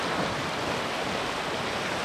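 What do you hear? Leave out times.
Small waves lapping and washing on a sandy lakeshore with wind.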